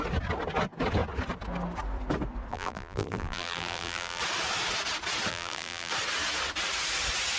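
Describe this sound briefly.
Corrugated iron sheets being handled and loaded onto a trailer, with many quick knocks and clatters of metal.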